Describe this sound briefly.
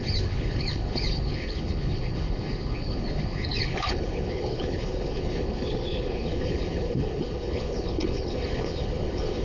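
Outdoor ambience: birds chirping in short calls over a steady high insect buzz.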